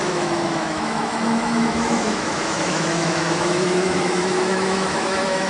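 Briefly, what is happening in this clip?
Rotax Junior Max 125 cc two-stroke kart engines racing, their pitch rising and falling as the karts accelerate and slow through the corners.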